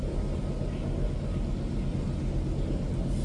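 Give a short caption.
Steady low rumble with no bird calls.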